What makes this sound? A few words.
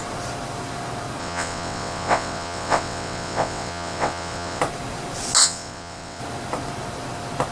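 ticking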